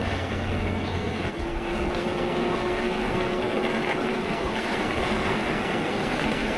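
Steady rushing of wind and rolling noise while riding a bicycle on a paved trail, with a faint steady hum underneath that drops away about a second in.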